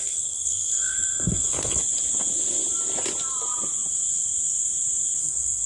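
Steady, high-pitched drone of a chorus of forest insects such as crickets, with two short whistles about a half and two and a half seconds in.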